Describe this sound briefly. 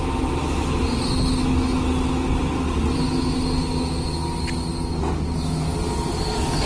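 Doosan crawler excavator's diesel engine running steadily under load, with a high whine of its hydraulics coming and going as the boom lifts the bucket.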